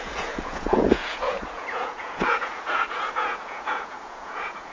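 Small dog panting quickly, about three breaths a second, with a low thump just under a second in.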